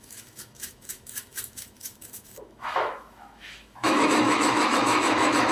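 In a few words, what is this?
brush and file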